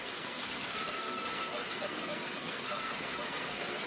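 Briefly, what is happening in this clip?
Photo-lab machinery running.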